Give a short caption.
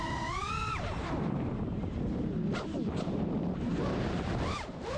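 5-inch FPV quadcopter's motors and propellers whining, the pitch sweeping up and down with the throttle through flips and rolls.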